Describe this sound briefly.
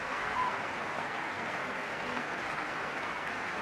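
Large concert-hall audience applauding in a steady, unbroken ovation.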